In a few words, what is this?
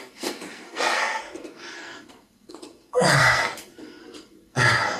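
breathing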